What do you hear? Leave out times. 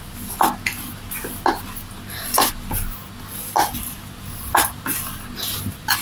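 Risen yeasted pao bun dough being kneaded by hand on a floured wooden board.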